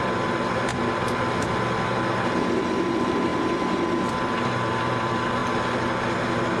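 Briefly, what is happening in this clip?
Grizzly G4003G metal lathe running steadily under power, its gear train giving a constant whine, while an insert threading tool cuts a 3/8-16 thread on a bolt in repeated passes. The running noise swells briefly a few times.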